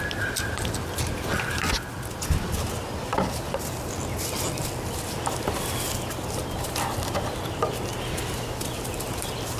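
Scattered light knocks and rustles of goat hooves, a doe and her young kid moving about on hay and dirt, the sharpest knock about two seconds in. A faint thin high note sounds during the first two seconds.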